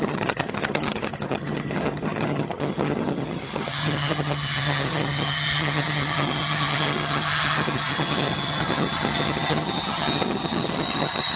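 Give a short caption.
Boeing 747-400 jet engine spooling up during start.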